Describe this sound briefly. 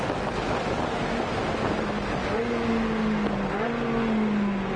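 Ferrari 360 Challenge Stradale's 3.6-litre V8 heard from inside the cabin under hard track driving, its revs climbing and falling several times through acceleration and braking.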